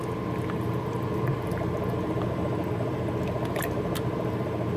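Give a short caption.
A pot of thick bean chili being stirred with a spoon in a slow cooker's crock: wet squishing and sloshing, with a few sharp clicks as the spoon knocks the side of the pot. A steady low hum runs underneath.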